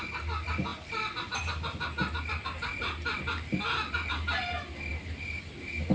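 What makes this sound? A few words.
chicken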